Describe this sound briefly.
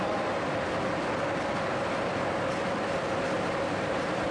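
Steady hum of RENFE high-speed trains standing at the platform with their onboard systems running: an even rushing whir with two steady droning tones underneath.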